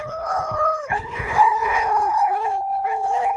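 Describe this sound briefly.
Two huskies howling together in long, drawn-out howls that overlap and slide slowly in pitch.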